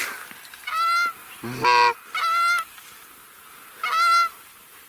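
Geese honking: a series of short, single honks about every one and a half seconds, with one lower, harsher honk about two seconds in.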